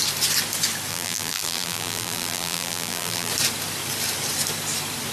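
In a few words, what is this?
wafer paper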